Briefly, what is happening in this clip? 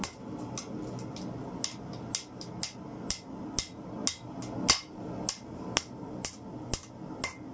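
Blacksmith's hammer striking red-hot car-spring steel on a steel anvil.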